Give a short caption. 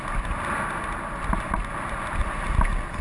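Steel hardtail mountain bike (GT Peace 9'r) rolling down a dirt singletrack.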